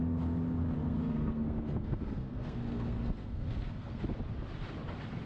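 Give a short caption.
A boat's motor running steadily, with wind on the microphone.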